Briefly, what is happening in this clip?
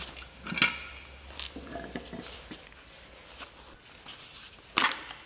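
Hammer striking a steel chisel or pry bar against a car's front wheel hub and bearing, metal on metal, to work a stuck part loose. It comes in three fast runs of blows with short breaks.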